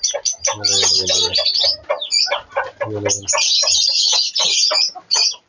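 Aseel chickens clucking and chicks cheeping as feed is scattered for them, with a rustling burst lasting about a second and a half in the middle.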